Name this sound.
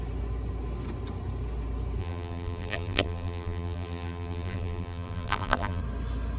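pliers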